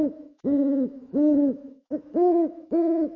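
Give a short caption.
An owl hooting.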